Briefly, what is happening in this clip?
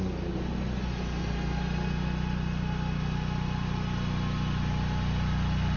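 Zero-turn riding mower's engine running.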